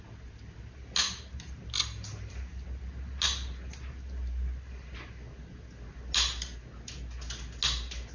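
Wheeled mosaic glass nippers snapping through small pieces of black stained glass, about five sharp cuts at uneven intervals, the loudest about six seconds in. Each snap is a corner being nipped off to round the piece into a pupil.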